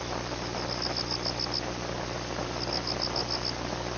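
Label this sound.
cricket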